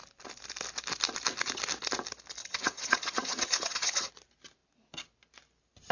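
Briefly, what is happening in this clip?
A small plastic packet crinkling and tearing as it is opened by hand.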